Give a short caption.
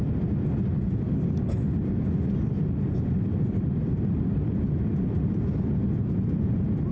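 Steady cabin roar of an Airbus A350-900 in the climb just after takeoff: its Rolls-Royce Trent XWB engines and the airflow around the fuselage, heard from a window seat behind the wing.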